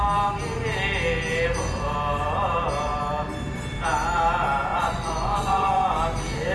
Wenhua Rd., Yingge Dist., New Taipei City - Traditional temple rituals
Traditional temple rituals, In the square in front of the temple
Zoom H4n XY+Rode NT4
New Taipei City, Taiwan